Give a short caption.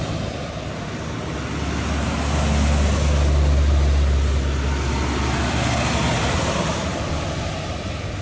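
A line of buses driving past one after another. Each pass is a swell of engine and tyre noise that rises and fades, over a low engine drone.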